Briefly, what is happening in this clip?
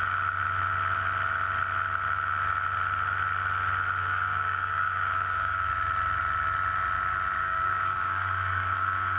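Paramotor engine and propeller running steadily in flight, a constant drone with a strong high whine; the low note shifts slightly a few times.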